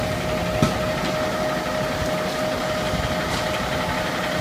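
Fire truck engine running steadily, with a steady whine over a low rumble and a single sharp click about half a second in.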